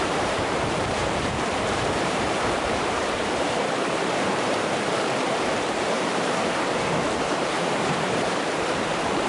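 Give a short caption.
River rapids rushing steadily: a loud, even wash of whitewater pouring over rocks.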